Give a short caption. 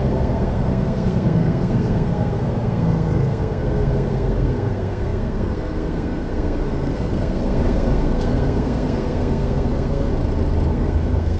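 Setra S 415 NF city bus's diesel engine and ZF gearbox under way.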